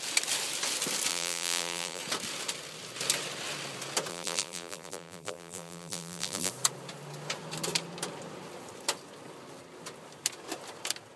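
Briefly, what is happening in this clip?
Hail pelting the roof and windshield of a Toyota Tacoma pickup, heard from inside the cab.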